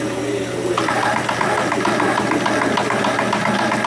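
Toy live steam engine starting up about a second in, then running with a quick, even ticking beat of about six to seven strokes a second: its cylinder working on freshly raised steam pressure.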